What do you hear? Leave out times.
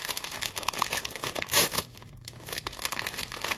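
Blind-box toy packaging being crinkled and torn open by hand: a run of quick crackles.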